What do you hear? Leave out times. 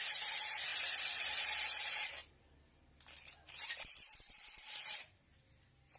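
Kamolee 10 mm brushless cordless drill, its motor rewound for more torque, boring with a twist bit into steel plate.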